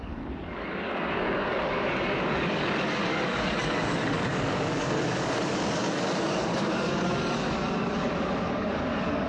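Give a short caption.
Jet airliner passing low overhead.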